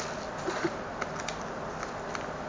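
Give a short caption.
Light crinkling and small clicks from a small plastic parts bag and a tiny screwdriver being handled.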